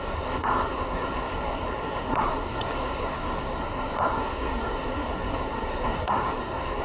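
Kitchen knife slicing through soft roasted butternut squash and tapping the wooden cutting board at the end of each cut: four sharp taps about two seconds apart.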